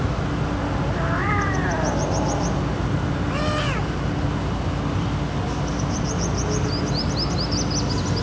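Kittens meowing: three short rising-and-falling meows in the first half, over a steady low hum. Bouts of rapid high-pitched chirps come in the middle and again near the end.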